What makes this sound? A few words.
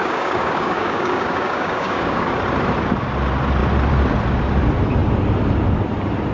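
truck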